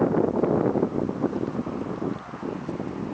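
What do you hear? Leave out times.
Wind gusting across the microphone.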